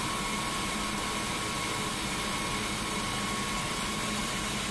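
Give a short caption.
ProtoTRAK two-axis bed mill running under program control.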